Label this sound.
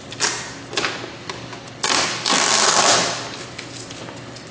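duct tape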